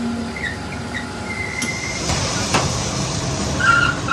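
A three-jaw lathe chuck being turned by hand and tightened with its chuck key onto a drive shaft: two sharp metal clicks and a few short squeaks, over steady workshop noise.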